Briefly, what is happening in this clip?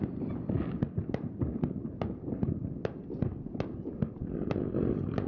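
Aerial fireworks exploding in a steady barrage.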